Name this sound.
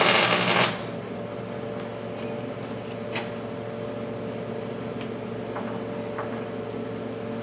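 welder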